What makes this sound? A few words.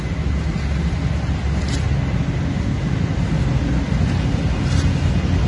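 sickle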